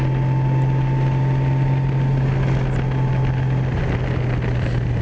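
Honda Gold Wing motorcycle engine running at a steady cruise, a constant low drone under a wash of wind and road noise, easing slightly in pitch a little past halfway.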